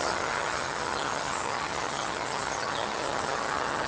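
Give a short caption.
Steady outdoor background noise, an even hiss.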